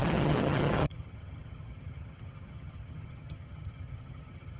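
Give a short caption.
Snowplow truck passing close.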